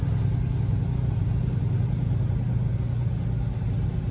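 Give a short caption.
Truck engine running steadily at low road speed, heard from inside the cab as a constant low drone.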